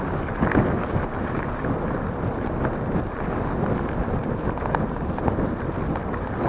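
Wind rushing over the microphone and tyres rumbling on a dirt trail while an e-bike rides along at speed, with a couple of jolts from bumps about half a second in and near the end.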